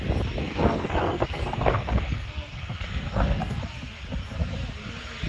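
Propeller aircraft engine running, a rough, uneven rumble, with people talking in the crowd.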